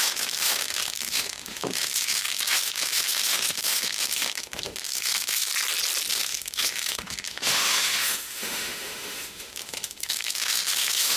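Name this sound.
foil wrapper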